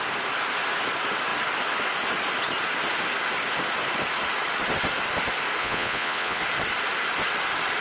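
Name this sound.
waterfall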